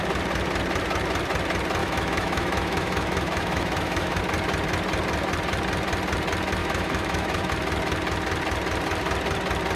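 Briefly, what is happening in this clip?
Diesel engine of a backhoe loader running steadily close by.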